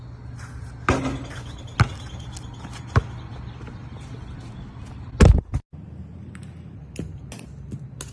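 Basketball thuds: four sharp bounces spread over about five seconds, the loudest about five seconds in. After a short break come several faint light clicks of chopsticks tapping against a bowl.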